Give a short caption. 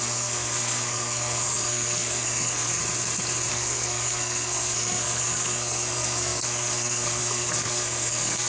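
Steady low hum and even hiss of a workshop room, with a few faint clicks of small carburetor parts being handled.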